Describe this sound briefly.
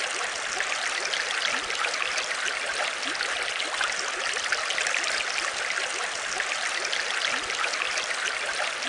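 Aquarium water bubbling: a steady trickling hiss with many small pops, unchanging throughout.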